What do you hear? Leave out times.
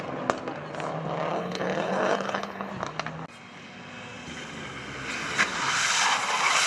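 Rally car engines at full load.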